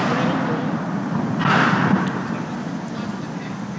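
Aerial firework shells bursting: two sharp booms, one about one and a half seconds in and one near the end, each followed by a fading echo.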